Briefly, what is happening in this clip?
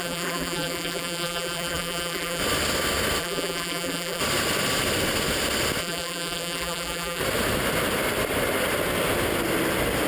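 Air-ambulance helicopter running on the ground with its main rotor turning: a steady turbine and rotor noise with a faint high whine on top.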